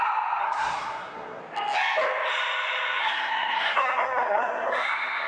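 Several dogs yipping and whining as they play tug-of-war over a rope toy, with a brief lull about a second in.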